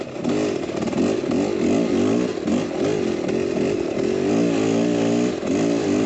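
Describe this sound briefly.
Dirt bike engine revving up and down under the rider's throttle on a rough trail.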